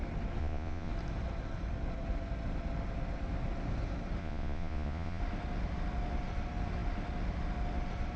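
Motorcycle under way in slow town traffic, heard from on the bike: engine and wind noise make a steady low rumble, with a faint steady whine through most of it.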